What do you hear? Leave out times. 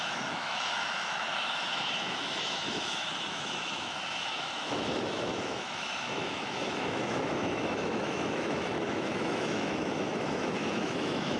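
Boeing 737-700's CFM56-7B turbofan engines running at taxi power with a steady high whine over a jet rush as the airliner taxis.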